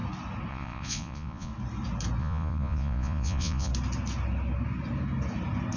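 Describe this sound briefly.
Kitchen knife cutting broccoli florets on a plastic cutting board.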